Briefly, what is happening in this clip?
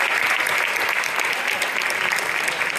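Audience applauding: a dense, steady clapping of many hands that keeps up throughout.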